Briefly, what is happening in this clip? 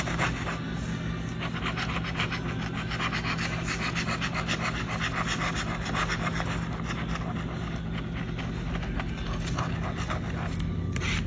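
A bottle opener's edge scraping the coating off a lottery scratch-off ticket: a faint, steady rasp of short scratching strokes.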